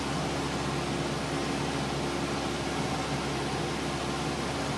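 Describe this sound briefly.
Light aircraft's engine and propeller droning steadily, heard inside the cabin, with a wide rush of airflow noise.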